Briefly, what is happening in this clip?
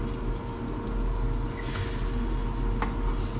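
Scrambled eggs sizzling in a pan while a spatula stirs and scrapes them, with four sharp clicks of the utensil against the pan.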